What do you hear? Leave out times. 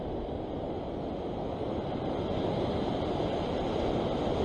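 Ocean surf washing against rocks, with wind buffeting the microphone.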